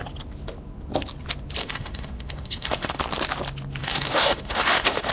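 Shiny foil wrapper of a baseball card pack being torn open and crinkled by hand: a run of irregular crackles and rips that gets loudest about two-thirds of the way through.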